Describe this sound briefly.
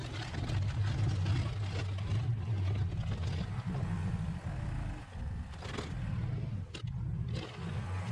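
Engine of an earth-moving machine pushing dirt, working under varying load, its level and note rising and falling, with a few brief drops.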